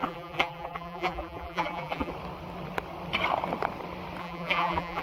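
Waterlogged leaves being scraped and dragged through shallow floodwater on pavement by a hand tool, with splashing and frequent sharp clicks and knocks, over a steady low hum.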